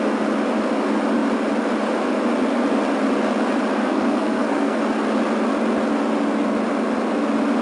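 John Deere D170 lawn tractor's V-twin engine running steadily while it drives and mows grass.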